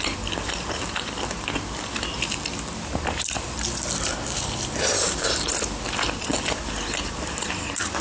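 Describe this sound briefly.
A person biting into and chewing a piece of stewed chicken, with a string of small clicks and a few louder bites scattered through.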